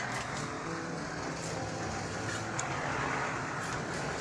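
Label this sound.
traffic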